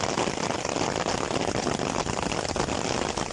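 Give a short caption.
Steady rain falling, an even hiss throughout.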